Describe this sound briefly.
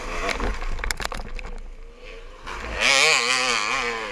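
Dirt bike engine revving up and down while riding a rough trail, with clatter and knocks from the bike over the ground.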